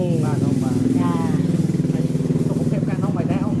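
A small engine running steadily under a woman's speech, loudest in the middle.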